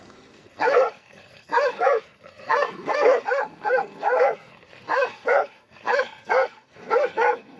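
Large shepherd dogs barking over and over as they run alongside touring bicycles, starting about half a second in at roughly two or three barks a second.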